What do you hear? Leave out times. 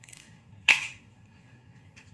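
Small clacks and clicks of a disassembled electric rice cooker's plastic base and parts being handled during a repair.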